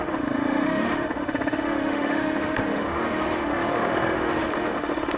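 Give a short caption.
Suzuki Z400's four-stroke single-cylinder engine running under constantly changing throttle over a rough dirt trail, its pitch rising and falling as it revs up and backs off. A few sharp knocks from the machine hitting bumps stand out.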